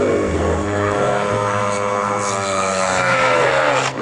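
A 555 DC motor spinning a small cutting disc, running with a steady electric whine. From about two seconds in, its pitch drops and a louder rasping hiss rises. Near the end it briefly cuts out, then comes back to a steady whine.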